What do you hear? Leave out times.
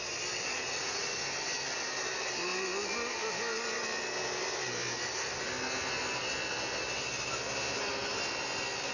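DeWalt circular saw cutting through OSB wall sheathing, running steadily along the cut line.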